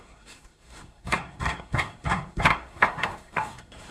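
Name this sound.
hand tool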